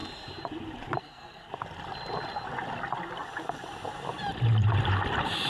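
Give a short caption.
Scuba diver breathing through a regulator underwater: a steady bubbling hiss with scattered clicks.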